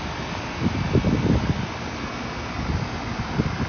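Wind buffeting the microphone outdoors, with a burst of low rumbling about a second in, over a steady background hiss.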